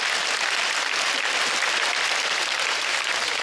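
Theatre audience applauding and laughing after a punchline, a dense patter of many hands clapping.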